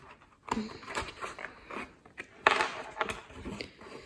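Chipboard box pieces being handled and pressed together on a table: irregular light creaks, scrapes and taps of the board, the loudest about two and a half seconds in.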